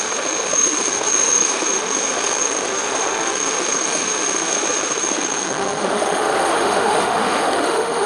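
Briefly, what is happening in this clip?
Helicopter rotor and engine running steadily overhead.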